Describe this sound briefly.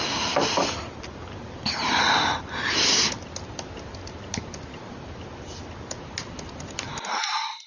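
Scattered taps and clicks of typing on a laptop keyboard. Before them come a sharp knock and a few breathy sounds.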